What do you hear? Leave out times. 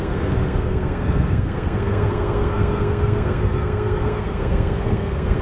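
Yamaha motor scooter's engine running at road speed, with a steady rumble.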